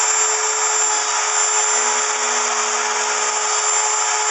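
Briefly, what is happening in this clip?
Electric wood router running steadily at an even pitch, a constant motor tone over a wide hiss with no change in load.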